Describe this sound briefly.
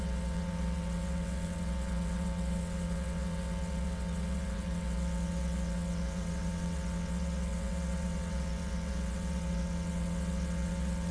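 Steady electrical mains hum, a low, unchanging buzz with nothing else heard.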